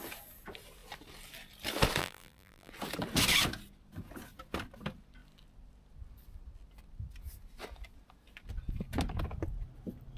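Camping gear being handled and packed at an open car hatch: several bursts of rustling from bags and packs, the loudest about one and a half and three and a half seconds in, with scattered light knocks and clicks and a low rumble near the end.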